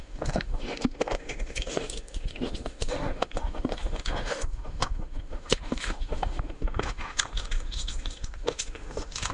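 Close-miked chewing and biting of saucy braised meat, with many irregular sharp smacks and clicks of the mouth throughout.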